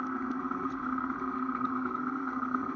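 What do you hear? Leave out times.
Aprilia AF1 motorcycle's two-stroke engine idling steadily at a standstill.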